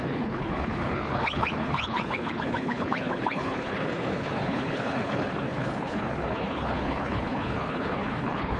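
Scania box truck driving past: steady engine drone and road noise. About one and a half seconds in comes a quick run of short rising chirps lasting about two seconds.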